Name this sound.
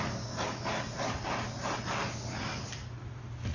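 torch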